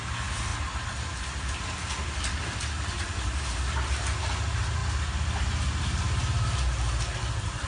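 A steady low rumble, swelling slightly near the end, with faint splashing and sloshing of wet cloth being worked in a tub of dye water.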